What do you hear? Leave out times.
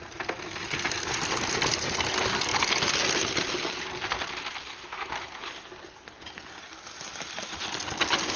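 Mountain bikes passing one after another on a dirt forest trail, about five passes. Each pass brings a swell of tyre noise and the rapid ticking of a rear freewheel hub as the rider coasts by.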